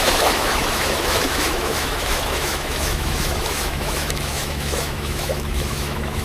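Steady seaside background of waves washing around a tetrapod breakwater, with wind on the microphone and a low steady hum underneath.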